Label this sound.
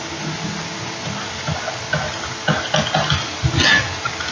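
stylus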